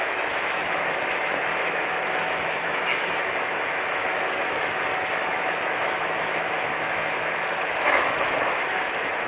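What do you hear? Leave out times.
Steady drone of a fishing boat's engine running, mixed with wind and sea noise, with faint steady hum tones.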